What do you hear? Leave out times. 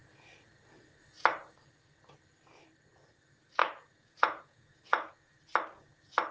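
Chef's knife chopping zucchini into cubes on a wooden cutting board.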